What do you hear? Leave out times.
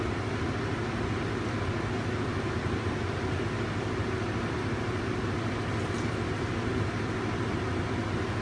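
Steady rushing hum of a kitchen stove setup while a curry cooks, with a few light clinks of a utensil against a pot or dish.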